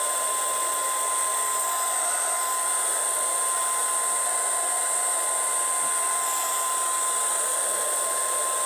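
Handheld hair dryer running steadily, an even rush of air with a steady high whine, blowing on hair held out with a brush.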